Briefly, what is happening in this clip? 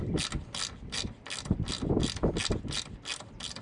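Hand socket ratchet clicking as a bracket bolt on the radiator support is loosened. A few scattered clicks and knocks come first.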